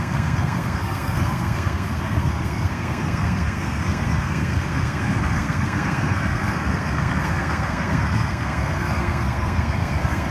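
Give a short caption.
Freight cars of a mixed freight train rolling past, a steady rumble of steel wheels on rails.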